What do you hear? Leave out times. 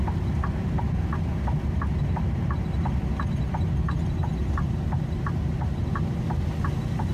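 A vehicle driving slowly over a muddy dirt track, a steady low engine and tyre rumble.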